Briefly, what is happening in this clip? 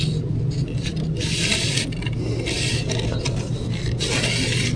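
Sections of a telescopic float rod being slid out, giving several short rasping scrapes one after another.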